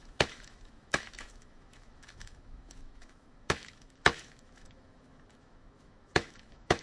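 A hammer striking chunks of broken stone and tile on a cardboard sheet, eight sharp blows in three bursts: three in quick succession at the start, two about three and a half seconds in, and three more near the end.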